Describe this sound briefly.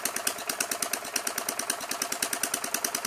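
Single-cylinder Briggs & Stratton 3.5 hp lawnmower engine running with no exhaust fitted: a loud, rapid, steady stream of firing pops. It is not running well, which the owner thinks calls for carburettor tuning.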